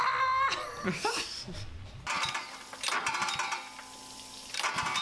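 Gasoline pressure washer being pull-started without the engine catching, its recoil starter and frame rattling in bouts. The machine has been winterized and needs a new spark plug. A short wavering tone comes first.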